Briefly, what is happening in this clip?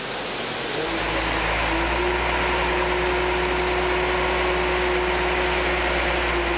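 Airbus A380 jet engines running.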